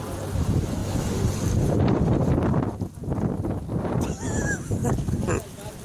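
Wind buffeting a phone microphone, along with clothes rubbing against it as people press in, under the voices of a crowd. About four seconds in there are a few short, high, wavering sounds.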